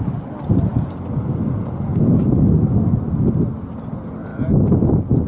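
Outdoor street ambience: road traffic and passing bicycles, with wind on the microphone and the voices of passers-by, growing louder about four and a half seconds in.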